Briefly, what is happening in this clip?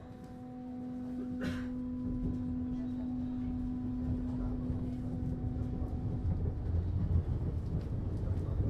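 MAN GTW 72 Schwebebahn suspended railway car.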